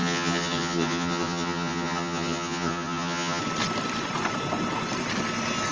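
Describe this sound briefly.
Boat's sterndrive engine idling with the propeller turning in the water, churning it at the stern, a steady, fast mechanical beat.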